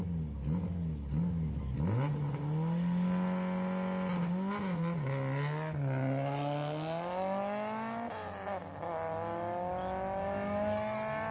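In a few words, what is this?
car engine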